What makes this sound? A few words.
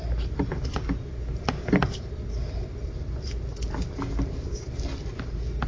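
cable handling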